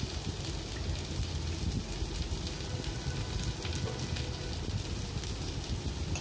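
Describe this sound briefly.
Black chickpeas and spices sizzling steadily in hot oil in a kadhai, with a couple of light clicks.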